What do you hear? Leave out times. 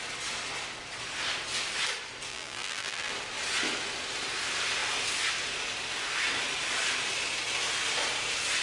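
Sheets of paper rustling and sliding across the floor as they are handled, in irregular swishes over a steady hiss.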